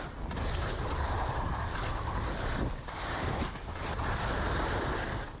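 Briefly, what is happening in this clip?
Wind rushing over a helmet-mounted action-camera microphone at skiing speed, mixed with skis scraping and carving through soft snow. The noise surges and eases through the turns, with a few short dips.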